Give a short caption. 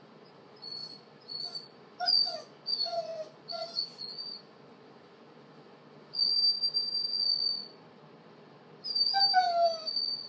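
Dog whining in high-pitched cries: a string of short whines.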